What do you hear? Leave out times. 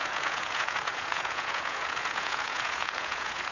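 Rain pattering steadily on an umbrella held over the camera: a dense, even hiss of countless small drop ticks.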